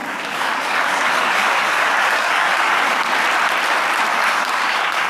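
Audience applauding, swelling over the first second, holding steady, then dying away near the end.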